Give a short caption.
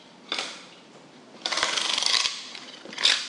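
A large knife working a bluefin tuna carcass on a wooden board.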